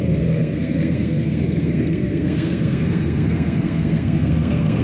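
Kubota DC93 combine harvester's diesel engine running steadily, a low even hum with no change in pitch.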